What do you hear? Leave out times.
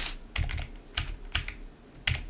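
Computer keyboard being typed on in short irregular runs of clicking keystrokes, with brief pauses between runs.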